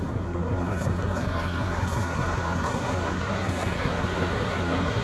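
Ford 7.3-litre V8 diesel engine idling steadily.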